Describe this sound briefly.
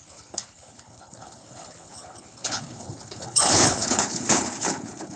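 Bullock cart loaded with granite stones rolling past close by: the cart rattling and clattering, with the two bulls' hoof steps.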